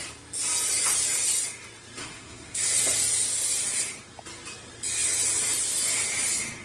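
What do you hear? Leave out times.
Steel tubes being bent on a hand-lever tube-bending jig.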